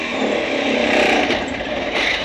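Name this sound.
electric drill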